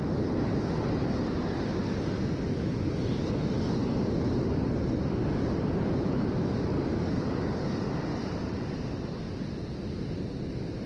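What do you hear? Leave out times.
Steady wind blowing across the microphone, with surf breaking on the shore behind it.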